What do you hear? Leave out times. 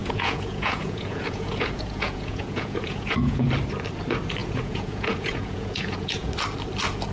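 Close-miked eating of crispy breaded fried chicken and French fries.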